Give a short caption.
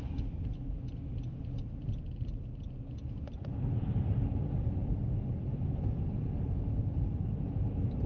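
A car's engine and tyre rumble heard from inside the cabin while driving over snowy and slushy streets.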